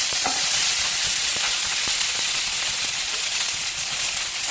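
Chopped garlic and ginger paste sizzling steadily in hot oil in a nonstick kadai, easing off slightly. A few light taps come from the steel spoon stirring it.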